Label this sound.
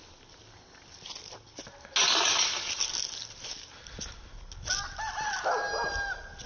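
rooster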